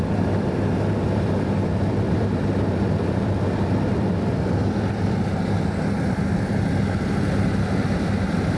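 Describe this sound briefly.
Propeller engine of a small high-wing skydiving aircraft, heard from inside the cabin: a loud, steady drone with a constant low hum that does not change in pitch.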